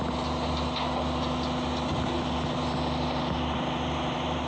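Front-loader garbage truck's diesel engine idling steadily, a constant low hum, with scattered light knocks.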